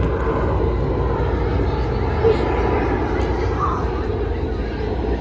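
Steady low outdoor background rumble, with faint distant voices now and then.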